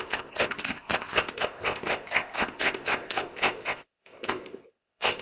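Hand-twisted pepper mill grinding black pepper, a rapid run of crunching clicks that stops about four seconds in, followed by two short twists near the end.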